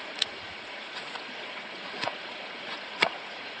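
Work Tuff Gear Campo's SK85 carbon-steel blade shaving curls down a willow stick for a feather stick: about four short, sharp strokes roughly a second apart, over the steady rush of a shallow river.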